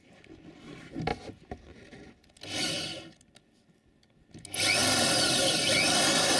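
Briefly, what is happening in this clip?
Electric drill boring into the steel end of a UAZ Patriot wiper pivot shaft. It runs in several spells with short pauses and its pitch rising and falling, deepening a pilot hole that will be tapped for a 6 mm thread after the original threaded end rotted off.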